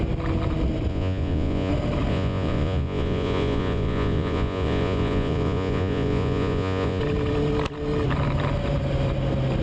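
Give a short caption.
Motorcycle engine running at road speed, its revs rising and falling with throttle and gear changes.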